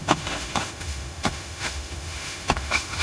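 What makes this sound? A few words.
hoe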